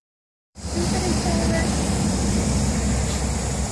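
Outdoor background after a moment of silence: a steady low rumble and a steady high hiss, with faint voices.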